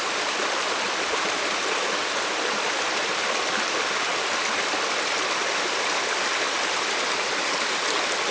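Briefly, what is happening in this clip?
Creek water rushing steadily, an even, unbroken hiss of flowing water.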